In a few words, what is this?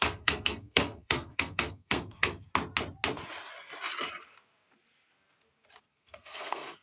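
plastic toys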